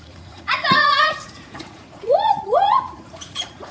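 A child shouting: one long high-pitched call about a second in, then two short calls rising in pitch near the middle, over faint water sloshing in a backyard swimming pool.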